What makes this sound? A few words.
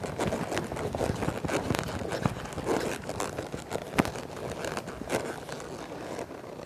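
horse hooves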